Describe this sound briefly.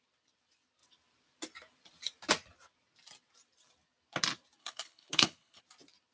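Hard clear plastic card cases clicking and clacking against one another and against the table as a stack of cased trading cards is handled and laid out. The clicks are sharp and irregular.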